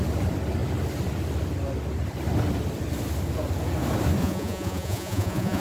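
Wind buffeting the phone's microphone on the open deck of a moving sightseeing boat, over a steady rush of water along the hull.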